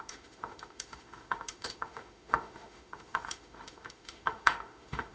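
Hand screwdriver driving a small screw through a steel worm-drive clamp band into soft wood, giving irregular metallic clicks and scrapes a few times a second as the screw is tightened.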